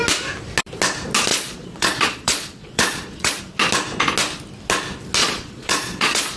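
Hammer blows on red-hot leaf-spring steel laid on an anvil, about three sharp, ringing strikes a second, some coming in quick pairs.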